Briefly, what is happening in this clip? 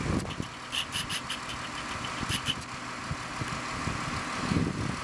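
Cummins 5.9L six-cylinder diesel engine of a 1987 Champion 710 motor grader idling steadily.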